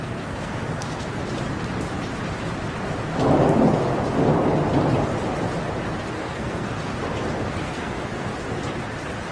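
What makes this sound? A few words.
rain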